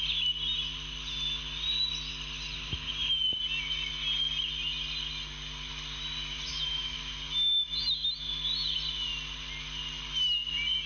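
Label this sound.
birds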